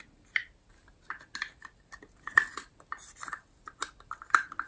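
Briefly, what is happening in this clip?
Thick orange paint being worked into white foam in a glass dish with a wooden stick and scraped from a plastic cup: a run of small, irregular sticky clicks and crackles.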